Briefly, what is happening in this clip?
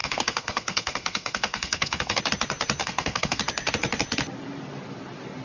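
Blue masked lovebird nibbling and tearing paper with its beak.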